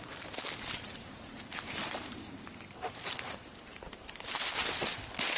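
Footsteps crunching and rustling through dry fallen leaves on a forest trail, coming in uneven bursts, the loudest near the end.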